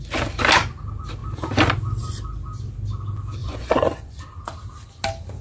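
Wooden knocks and clatter as a log is lifted off a pile of wood offcuts, four short knocks in all, the loudest about a second in.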